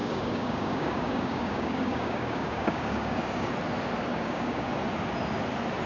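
Steady city road traffic noise from passing cars and buses, with a brief thin high squeak a little past the middle.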